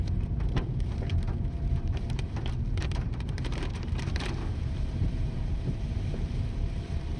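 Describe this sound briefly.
Steady rain heard during a drive, with a dense low rumble from the moving vehicle and many sharp ticks of drops striking.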